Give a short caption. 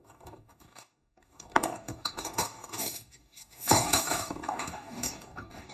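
Aluminium chainrings, steel chainring bolts and an Allen key clinking and rattling as the chainring bolts of a Stronglight crankset are undone and a chainring is lifted off. The clicks come at irregular intervals.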